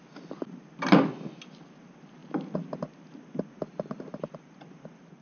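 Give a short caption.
Hands and pliers working paracord through a small eyelet on a plastic kayak hull.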